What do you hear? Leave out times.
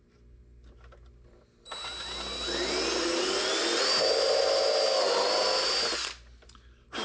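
Cordless drill with a step bit boring a hole through the ABS plastic of a motorcycle lower-fairing speaker pod, for speaker wire.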